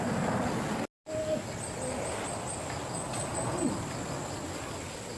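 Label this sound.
bird call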